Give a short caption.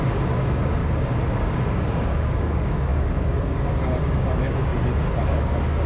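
Steady rush of airflow around a glider in flight, heard from inside the closed cockpit, with a constant low rumble beneath it.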